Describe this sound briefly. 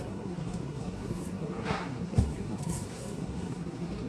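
Steady low machine hum, with three soft knocks spread through it as bread dough is shaped by gloved hands on a counter.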